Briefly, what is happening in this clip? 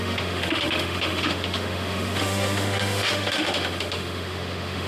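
Case backhoe loader's diesel engine running steadily under working load, its note rising and falling a little as the hydraulics work. Several clusters of sharp cracks and scrapes as the bucket tears through brush and branches and scrapes the bank.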